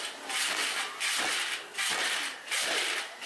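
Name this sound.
trampoline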